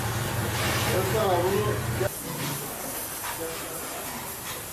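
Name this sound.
hammer, torch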